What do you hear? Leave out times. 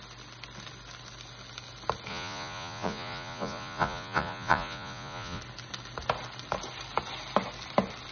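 Eggs sizzling in a nonstick frying pan as they are scrambled with a spatula.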